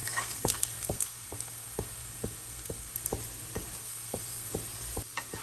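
Oil sizzling gently under a bun parota on a hot flat tawa over a medium-to-low flame, with small irregular crackles and pops, about three or four a second. Near the end a spatula scrapes briefly on the pan.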